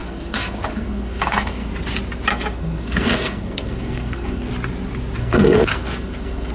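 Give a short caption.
Metal kitchen tongs clicking against a wire air-fryer basket and a ceramic plate while chicken wings are moved across, with scattered knocks.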